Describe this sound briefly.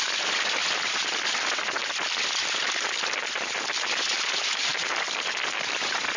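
Sea water hissing and splashing along the hull of a sailing kayak under way in choppy water: a steady fizzing hiss dotted with many small crackles, with no wind rumble.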